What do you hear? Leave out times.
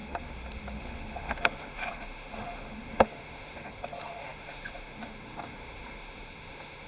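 Underwater ambience: a faint steady hiss with scattered sharp clicks.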